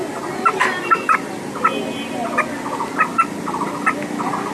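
Hen clucking in short, sharp calls, about a dozen at irregular intervals.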